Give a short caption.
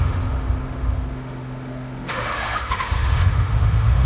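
1994 Nissan 300ZX's 3.0-litre non-turbo V6 running at idle just after starting, with a steady low note.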